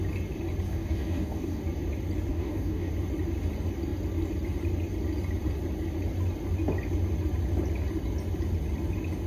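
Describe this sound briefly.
Steady low rumble of background noise that holds even throughout.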